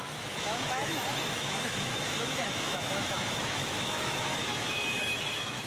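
Steady, dense street noise of motorbike traffic and crowd chatter, with no single voice standing out.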